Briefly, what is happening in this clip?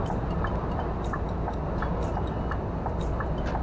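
Cab interior noise of a Scania R440 truck cruising: the straight-six diesel and road noise make a steady low rumble.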